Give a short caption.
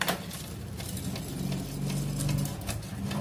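Trek 1.2 Alpha road bike's 9-speed Shimano Tiagra drivetrain worked by hand on the stand: chain running over the cassette and chainrings with repeated sharp clicks from gear changes and the freewheel.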